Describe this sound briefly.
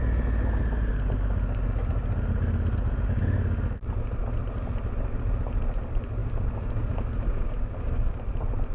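Honda CRF1000 Africa Twin parallel-twin engine running steadily under way, low-pitched and constant, as heard from a camera mounted on the moving motorcycle.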